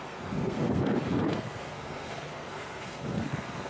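Wind buffeting the microphone over the open sea, with a loud rushing gust about a second in and a weaker one near three seconds, over a steady low hum.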